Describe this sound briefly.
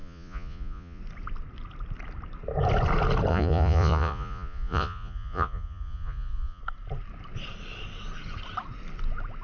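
Sea water sloshing and splashing around a camera held at the surface as a swimmer moves through calm water.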